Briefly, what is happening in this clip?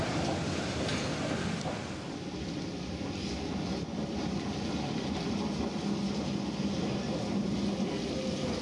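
Vintage open-sided Santa Teresa electric tram running past on its rails: a steady running noise of wheels and running gear.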